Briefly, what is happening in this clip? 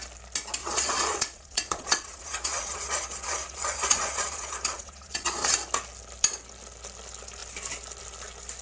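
Onion-tomato masala paste sizzling as it fries in an aluminium pot, stirred and scraped with a perforated steel spoon that clicks against the pot's sides and bottom. The masala is being fried down to the point where the oil separates from it.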